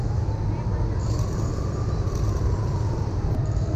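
City street traffic: a steady low rumble of passing vehicles, with a faint tone that slowly rises and then falls.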